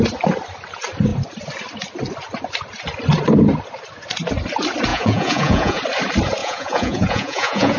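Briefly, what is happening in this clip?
Water splashing and trickling in irregular bursts.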